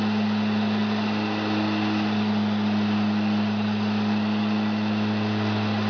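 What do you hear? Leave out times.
Twin Garrett TPE331 turboprop engines and propellers of a Mitsubishi MU-2 at climb power after takeoff, heard inside the cabin: a loud, steady deep drone, with a fainter higher tone that fades in and out.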